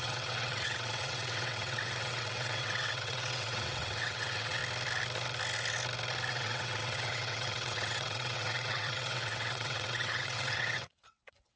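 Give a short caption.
Scroll saw running steadily, its reciprocating blade cutting through thin wood.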